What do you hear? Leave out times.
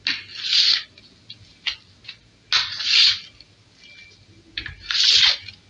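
Fire roll.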